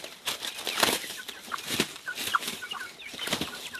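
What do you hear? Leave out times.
Hens clucking and squawking as they are handled, with wing flapping and scattered clicks and rustles.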